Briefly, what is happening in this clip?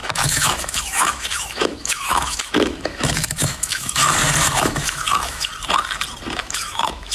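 Close-miked crunching and chewing of mouthfuls of white shaved ice.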